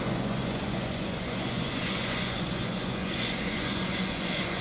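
Helicopter's turbine engine and main rotor running steadily while the helicopter stands on the ground.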